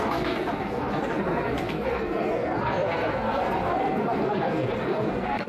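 Chatter of several people talking over one another, a group of voices in a room.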